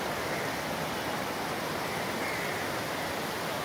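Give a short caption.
River water rushing over rocks in shallow rapids and small cascades, a steady rush.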